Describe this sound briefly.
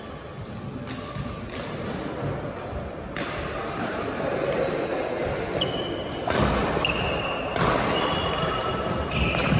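Badminton play in a sports hall.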